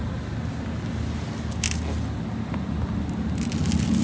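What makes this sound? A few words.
cat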